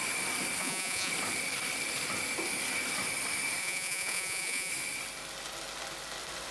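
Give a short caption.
Diced potatoes and tomatoes sizzling as they sauté in a pot, with the odd scrape of a wooden spoon stirring them.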